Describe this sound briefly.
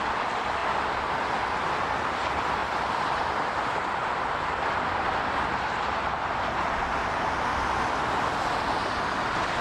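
Steady rush of dense motorway traffic, with tyres hissing on the wet road surface.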